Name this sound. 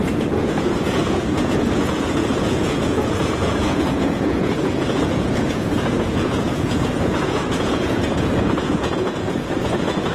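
freight train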